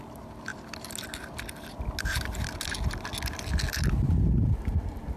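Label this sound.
seashells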